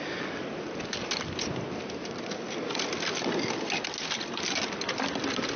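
Dry twigs snapping and crackling as they are broken and gathered by hand: scattered sharp cracks that come thick and fast in the second half.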